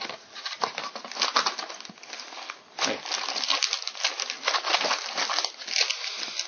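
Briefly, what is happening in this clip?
Crinkling and rustling of a trading-card booster box being opened and its foil booster packs handled, full of small sharp crackles.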